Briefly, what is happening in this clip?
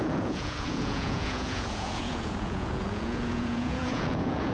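Kawasaki ZX10R's inline-four engine under way at speed, its pitch climbing steadily through the gears and dropping back as the throttle is closed.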